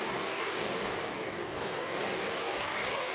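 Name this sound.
car engine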